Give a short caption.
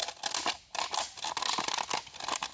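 Knife cutting through a thin plastic bottle, the plastic crackling and crinkling in quick clusters of short scrapes and clicks.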